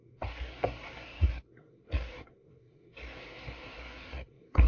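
Soft knocks and handling thuds from hands working food at a kitchen counter, over an intermittent hiss. The loudest cluster of knocks comes near the end.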